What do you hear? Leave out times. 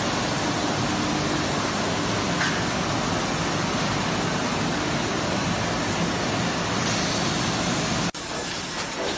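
Steady, loud machinery din of stainless steel tube mills running, with a low hum underneath and a few faint clicks.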